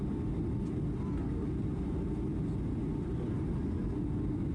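Steady low rumble of engine and airflow noise inside the cabin of a Boeing 757-300 descending on approach with its flaps extended.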